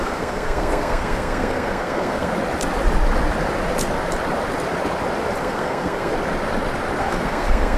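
Small creek running over a rocky bed: a steady rush of flowing water, with a couple of faint ticks in the middle.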